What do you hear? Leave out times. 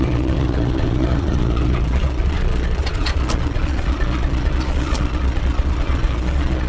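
UTB U445 DT tractor's diesel engine idling steadily, heard from inside its cab.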